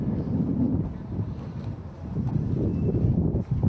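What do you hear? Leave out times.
Wind buffeting an outdoor microphone: an uneven, gusting low rumble.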